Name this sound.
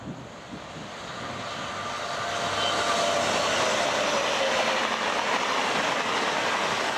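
train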